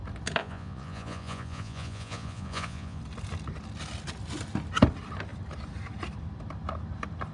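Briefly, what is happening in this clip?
A sealed cardboard charger box being opened and the charger lifted out: scraping and rustling of cardboard with several sharp knocks.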